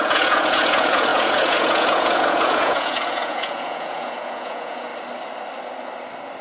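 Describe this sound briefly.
Class 33 diesel locomotive running as a light engine with no train.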